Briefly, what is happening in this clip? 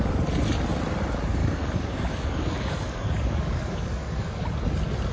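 Wind buffeting the microphone in a steady low rumble, over the wash of choppy water.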